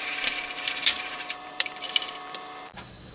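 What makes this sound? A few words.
trailer hitch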